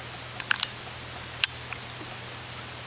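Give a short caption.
Several sharp, brief clicks at uneven intervals over a faint steady low hum.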